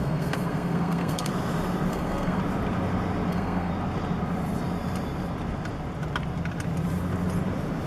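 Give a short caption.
Road vehicle driving slowly on a paved street, heard from inside the cabin: a steady low engine and tyre hum.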